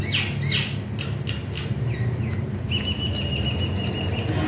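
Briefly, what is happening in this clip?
Pet myna and budgerigar calling to each other: repeated short falling chirps.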